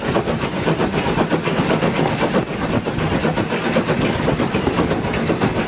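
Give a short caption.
Steam tank locomotive under way, heard from its footplate.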